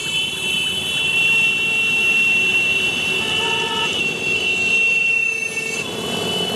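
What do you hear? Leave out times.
A parade of motorcycles, scooters and cars passing on the road, engines running, with long steady horn tones sounding over them for much of the time.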